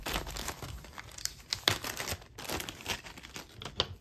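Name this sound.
plastic bag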